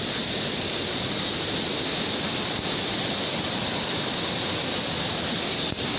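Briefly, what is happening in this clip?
Waterfall rushing: a steady, even noise of falling water that does not change.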